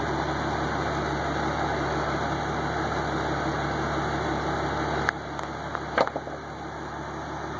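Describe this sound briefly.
Lifted Jeep Cherokee XJ engine running steadily at low revs as it crawls over boulders, with a few sharp knocks.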